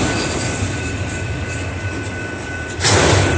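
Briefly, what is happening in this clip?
Freight train cars rolling past at close range.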